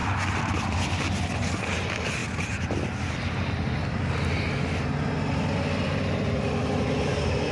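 Wind buffeting the phone's microphone: a steady low rumble with a rushing haze above it.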